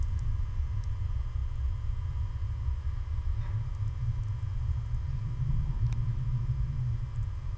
Vilnius, Lithuania, abandoned Rotonda caffee
there is an empty building of cult/ legendary caffee "Rotonda" in the centre of LIthuania capital. in soviet times it was place of meeting of artists, poets, etc...now it stands abandoned. contact microphones on metallic parts of the circullar building and electromagnetic antenna Priezor capturing electro atmosphere
1 October 2018, 13:20